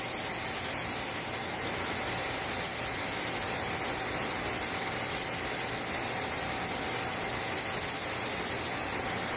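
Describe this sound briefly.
Gravity-feed paint spray gun hissing steadily with compressed air as it lays clear coat on a car bumper.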